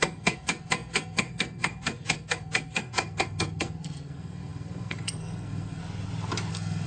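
Ratchet wrench clicking rapidly and evenly, about five clicks a second, as a bolt on a car's front suspension is turned; the clicking stops about three and a half seconds in. A couple of single metal clicks follow, and a low hum builds near the end.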